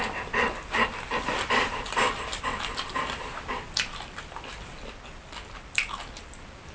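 Close-up chewing of a mouthful of crunchy papaya salad and noodles: soft crunching about twice a second, thinning out after a few seconds, with a couple of sharp clicks.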